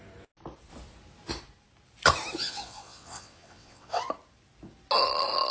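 Scattered thumps and short squeaks from a black-and-white cat play-fighting on a rug, then a steady high-pitched squeal from about five seconds in.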